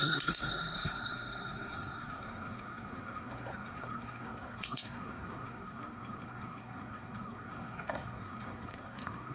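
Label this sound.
desk bell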